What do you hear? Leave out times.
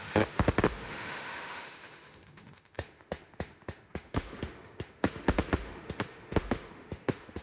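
Aerial fireworks bursting close overhead.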